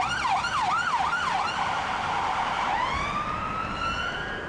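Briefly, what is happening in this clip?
Emergency vehicle sirens.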